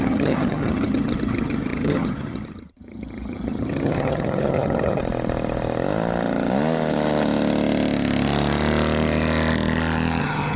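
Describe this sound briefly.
GP123 engine of a 2.2 m SebArt Miss Ultimate model biplane running, its pitch stepping and gliding up and down with the throttle as the plane taxis and takes off.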